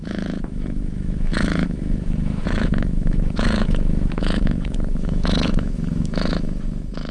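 Domestic cat purring: a steady low rumble with breathy swells about once a second.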